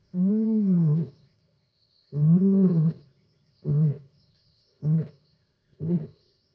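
Lion roaring: two long, deep, moaning roars, then a run of shorter grunting roars about one a second that come shorter and quicker.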